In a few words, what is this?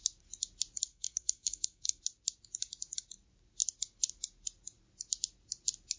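fingernail tapping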